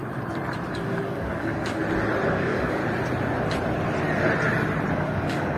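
Steady road traffic noise that swells in the middle as a vehicle passes, with a faint tick about every two seconds.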